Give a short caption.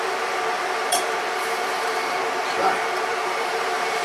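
Birds chirping in short, quick trills a few times over a steady background hum, with a few sharp clicks.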